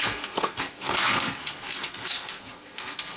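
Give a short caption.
An old window's sash track being knocked and pried with a screwdriver: irregular knocks, clanks and scrapes.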